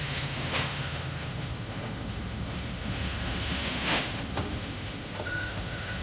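An engine running steadily at idle, a low even hum, with a few brief rustles or knocks over it.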